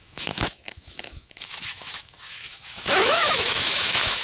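Tent door zipper pulled open in one long stroke about three seconds in, its pitch rising and falling as it runs, after two light knocks near the start.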